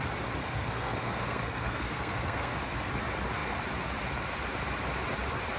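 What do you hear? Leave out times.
Inboard engine of a 2008 Malibu VLX wake boat coming up on the throttle.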